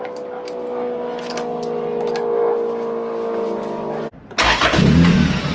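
A Honda G23-swapped four-cylinder engine cranked by the starter near the end, catching within about a second, flaring up and settling into a steady idle. Before the start there is a steady hum with a few light clicks.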